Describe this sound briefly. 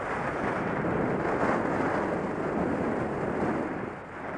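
Wind rushing over a helmet-mounted camera's microphone during a downhill ski run, mixed with the hiss of skis sliding on groomed snow.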